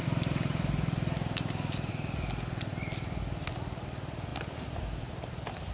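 A motorcycle engine running and fading steadily as it moves away. Scattered faint clicks and a short high chirp about three seconds in sit above it.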